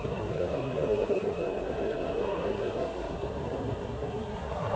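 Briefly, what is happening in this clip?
Boeing 737 MAX 8's CFM LEAP-1B jet engines running at low taxi thrust: a steady jet whine over a low rumble.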